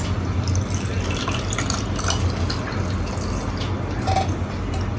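Milky tea poured from a steel pan through a tea strainer into a cup: a faint trickle with small drips, over a low steady hum.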